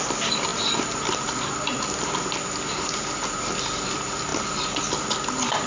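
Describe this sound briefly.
Labrador puppy eating soft khichdi from a stainless steel bowl: faint eating sounds with a few small clicks now and then, over a faint steady high hum.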